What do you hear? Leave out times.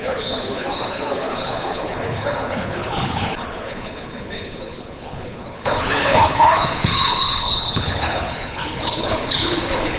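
A basketball being dribbled on a hardwood court amid indistinct voices of players and coaches, echoing in a large gym, with a few brief high-pitched squeaks.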